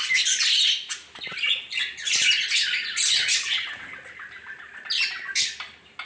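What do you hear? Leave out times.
A flock of budgerigars chattering and squawking: dense, overlapping high chirps and squawks.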